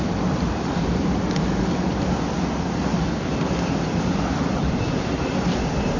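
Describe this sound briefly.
Steady low rumble of a jet airliner running on the airport apron.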